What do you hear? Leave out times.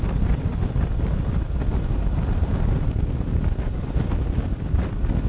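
Steady wind buffeting on the microphone of a Triumph Thruxton 900 at road speed: a continuous low rumble, with the motorcycle's engine running underneath it.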